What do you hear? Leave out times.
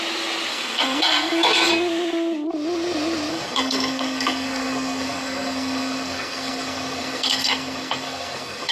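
Food sizzling as it fries in a pan, with a spoon stirring and scraping against the pan.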